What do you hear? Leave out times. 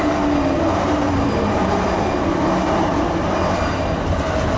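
Running sound of a Sotetsu 10000 series electric train from inside the passenger car: its Mitsubishi IGBT-VVVF inverter and traction motors hum in several steady tones, one lower tone sliding down, over wheel and rail noise.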